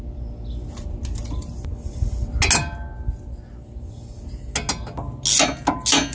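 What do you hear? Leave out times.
Socket ratchet clicking in runs with pauses between, as the 15 mm bolts on the inner CV axle flange of a Chevy Silverado are tightened.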